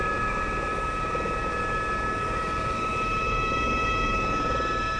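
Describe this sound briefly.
Helicopter engine and rotor running, heard inside the cabin.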